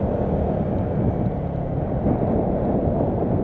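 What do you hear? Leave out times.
Moving train running steadily, heard as a continuous low rumble without change or break.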